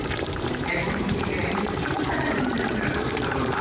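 Liquid sounds from a large pot of beef-and-cassava stew, a steady crackly bubbling and sloshing, with voices talking in the background.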